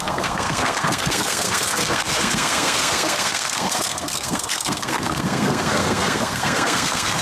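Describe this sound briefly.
Wind buffeting the microphone on an open boat: a loud, steady rushing with many crackles and pops throughout.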